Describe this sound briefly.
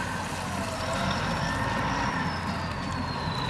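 Clark Michigan 475B wheel loader running under load: its big diesel engine runs steadily while a high whine rises and falls as the bucket is raised and tipped.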